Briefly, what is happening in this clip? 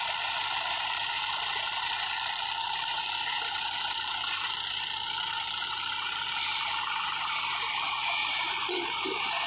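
A JCB 3DX backhoe loader's diesel engine and hydraulics run steadily under load as it digs and loads soil into a tractor trolley, with an idling tractor alongside.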